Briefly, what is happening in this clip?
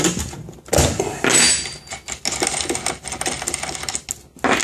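A wrench working a nut and bolt loose: a string of metal clicks and clinks.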